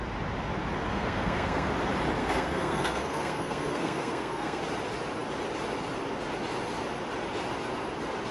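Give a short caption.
New York City subway train running along the track.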